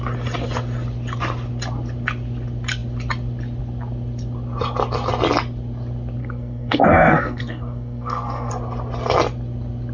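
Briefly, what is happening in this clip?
Close-up eating sounds: a metal spoon clicking and scraping in a plastic container, and chewing and smacking of mackerel rice porridge.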